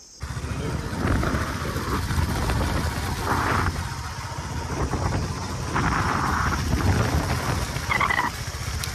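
Wind buffeting the microphone on a moving motorcycle, with the motorcycle's engine running underneath. It starts abruptly about half a second in and stays as a loud, steady, rough rumble.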